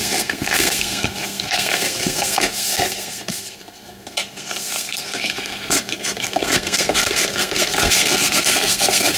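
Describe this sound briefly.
Cardboard product box and paper packaging being handled and opened: rustling and scraping with frequent sharp taps and clicks.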